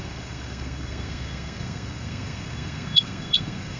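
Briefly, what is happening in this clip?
Monitor 4 Geiger counter clicking sparsely.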